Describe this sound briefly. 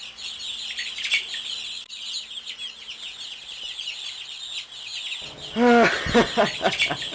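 Many small birds chirping together in a dense, continuous chorus.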